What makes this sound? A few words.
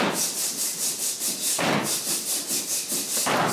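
clapping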